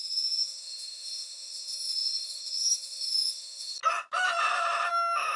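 A rooster crowing: one long crow in a few joined parts that starts about four seconds in and falls in pitch at the end. Before it there is a steady high-pitched sound.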